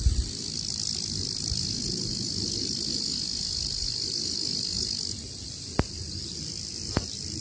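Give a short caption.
Cicadas and other insects shrilling: a high buzz that swells in three long phrases, each opening with a rising whine.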